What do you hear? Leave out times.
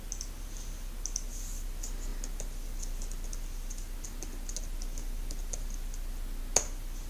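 Clicks of a computer mouse and keyboard.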